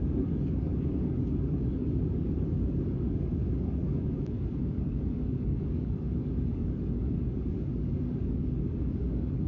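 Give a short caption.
Steady low rumble in the cabin of an Airbus A320-200 in flight: engine and airflow noise heard from a window seat over the wing.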